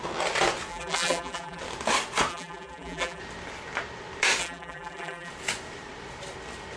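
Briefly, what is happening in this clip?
Foil-wrapped trading card packs being pulled out of cardboard boxes and stacked, with irregular crinkles, taps and knocks.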